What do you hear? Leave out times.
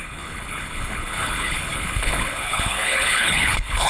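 Downhill mountain bike run heard from a helmet camera: low rumble of wind and tyres.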